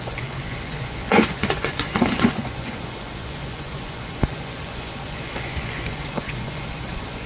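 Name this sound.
electric motor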